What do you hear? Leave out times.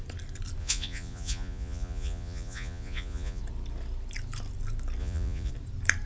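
A person chewing a mouthful of dried grilled scallop mantle, a very tough, chewy snack. Soft chewing sounds with irregular small clicks.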